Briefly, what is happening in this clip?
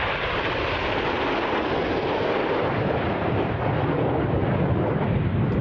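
Jet noise from a formation of seven BAE Hawk T1 trainers with Adour turbofans passing over.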